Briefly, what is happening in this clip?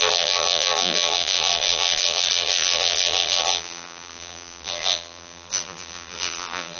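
Hand file rasping across a small forged steel key clamped in a vise, in three runs of quick, even strokes.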